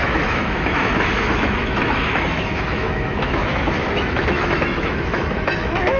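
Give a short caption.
Freight train cars rolling past, steel wheels rumbling and clicking over the rail joints.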